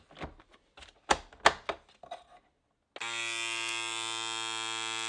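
A few clicks and knocks as the meat bag is set into the vacuum sealer. About three seconds in, the FoodSaver GameSaver Big Game vacuum sealer's pump motor starts and runs with a steady electric hum, drawing the air out of the bag.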